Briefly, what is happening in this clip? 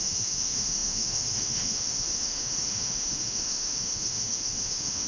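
A steady, high-pitched insect chorus from the surrounding woods, shrilling without a break.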